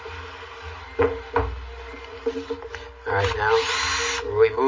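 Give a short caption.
Trim router with a bearing-guided straight bit running at a steady high whine. It is loudest.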